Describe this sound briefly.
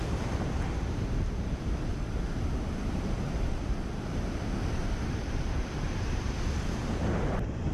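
Ocean surf foaming and washing over a shallow rocky reef, with heavy wind buffeting on the microphone.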